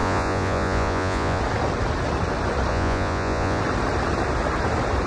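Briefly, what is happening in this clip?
Steady rushing of river water.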